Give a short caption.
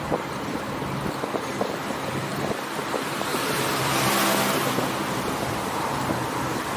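Steady road and traffic noise heard from a moving bicycle.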